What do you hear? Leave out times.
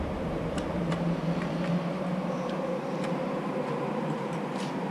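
Small wheels of a child's smarTrike rolling over concrete balcony pavers: a steady rumble with a scattering of short light clicks.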